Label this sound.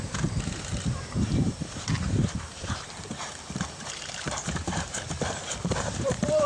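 horse hooves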